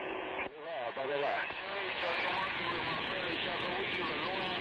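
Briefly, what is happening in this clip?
CB radio receiving a long-distance skip station on 27.025 MHz: a garbled voice, wavering in pitch, under a steady hiss of band noise.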